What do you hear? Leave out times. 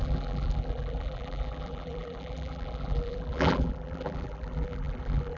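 Heavy diesel machinery running steadily.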